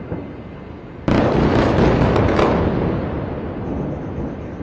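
Explosion at an airstrike site: a sudden loud blast about a second in, followed by a rapid run of sharp cracks for about a second and a half, then a rumble dying away.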